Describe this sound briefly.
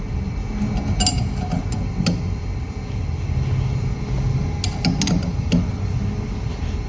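Scattered light metallic clicks and clinks of a two-jaw gear puller being tightened with a wrench on a differential carrier, pulling off its tapered roller bearing.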